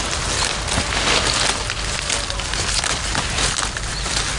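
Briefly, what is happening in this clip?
Tea shoots and leaves being snapped off the bushes by hand.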